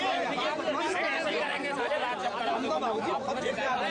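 Agitated crowd of men, many voices talking and arguing over one another at once.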